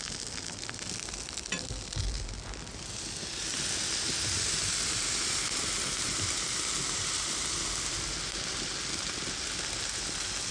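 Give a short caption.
A caul-fat-wrapped stuffed steak sizzling on a hot grill grate over an open wood fire, a steady hiss with scattered sharp crackles of spitting fat.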